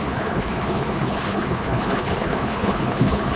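A handheld whiteboard eraser wiped back and forth across a whiteboard, a faint swishing that repeats with each stroke.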